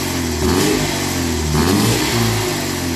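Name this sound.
car engine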